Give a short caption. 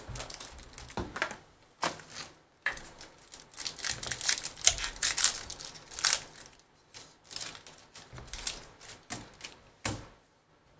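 Crinkling and tearing of a foil-wrapped trading-card pack as it is unwrapped, with scattered rustles and light clicks of card boxes and cards being handled.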